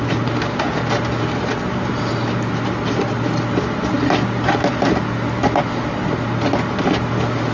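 Handling noise from a boat gauge's plastic housing and metal mounting bracket as the wiring grommet is worked back into place: about five short, sharp clicks and knocks between three and a half and six and a half seconds in, over a steady low hum.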